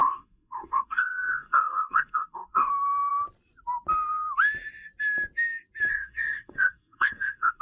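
A person whistling a tune with pursed lips, in short phrases with brief pauses, ending on a long held note.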